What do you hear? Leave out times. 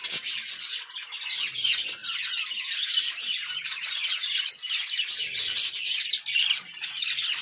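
Budgerigars chattering in a dense, continuous flock of high chirps and warbles, with wings flapping and occasional low pigeon coos.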